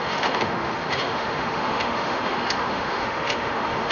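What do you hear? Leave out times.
Small metallic clicks and ticks of exhaust bolts being threaded in by hand against the chrome exhaust can and its clamp.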